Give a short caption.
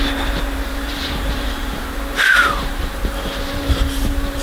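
Wind rumbling on the microphone, with a steady low hum underneath.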